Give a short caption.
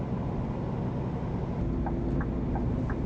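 Steady engine drone and tyre and road noise inside the cab of a Scania R440 tractor unit with its 13-litre engine, cruising at motorway speed while pulling a fully loaded trailer of about 43 tonnes.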